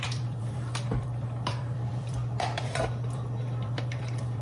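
Ricotta cheese being emptied from a plastic tub into a glass bowl: a few soft, irregular knocks and squishes over a steady low hum.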